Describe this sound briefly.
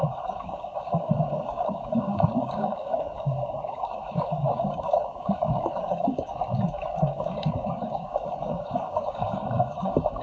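Muffled water sloshing and gurgling.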